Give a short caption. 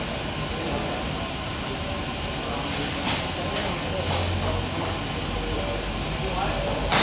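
Steady background hiss.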